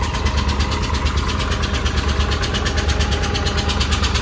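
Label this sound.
tractor engine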